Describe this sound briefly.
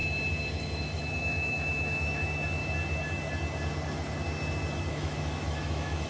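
WDP4D diesel-electric locomotives, with their EMD 16-710 two-stroke V16 engines, running at standstill: a steady low engine drone with a steady high whine over it.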